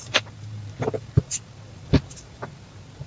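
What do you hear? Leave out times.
Wooden clothespins clicking and tapping against each other and on a table top as they are pressed into place, a dozen or so irregular sharp taps.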